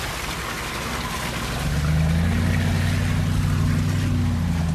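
Toyota Land Cruiser 100's V8 engine heard from inside the cabin, pulling at low speed over a rough dirt track, with more throttle and a higher engine note from about two seconds in. Road noise from the tyres on the uneven ground runs under it.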